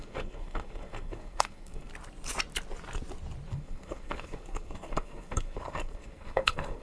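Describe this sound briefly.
Close-miked eating sounds: a person biting and chewing meat off pork bones, with many short wet clicks and smacks and a few louder, longer mouth sounds.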